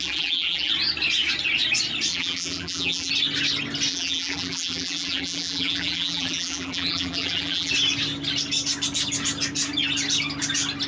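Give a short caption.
Many caged budgerigars and lovebirds chattering and chirping all at once, a continuous dense twittering over a steady low hum.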